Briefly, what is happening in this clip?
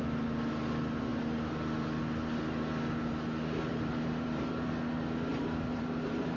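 Speedboat engine running at speed, a steady drone with the rush of water and wind along the hull.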